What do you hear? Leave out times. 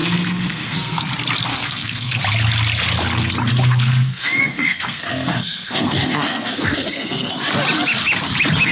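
Water splashing and trickling in a metal basin during morning washing.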